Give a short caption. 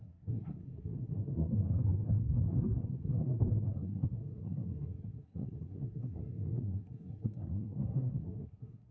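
Gulfstream business jet's engines at takeoff power as it lifts off and climbs out. The low noise swells and fades unevenly with wind on the microphone.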